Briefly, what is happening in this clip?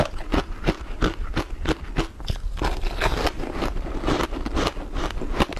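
Ice coated in passion fruit pulp being chewed.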